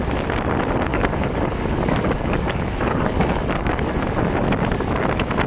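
Wind buffeting the microphone over the steady running noise of a moving passenger train, with scattered light clicks and rattles, heard from the side of the carriage.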